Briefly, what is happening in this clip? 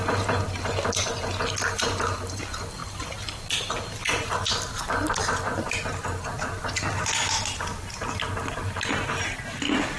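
A person eating: chewing and biting food, with scattered short clicks and light clatters as the food and plate are handled, over a faint steady hum.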